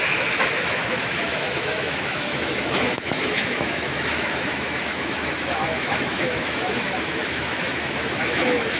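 Carton packaging machine and conveyor line running: a steady, dense clatter of moving chain, rollers and guides, with one sharp click about three seconds in.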